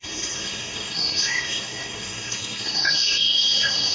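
Nature ambience of birds chirping and whistling in short rising and falling calls over a steady hiss.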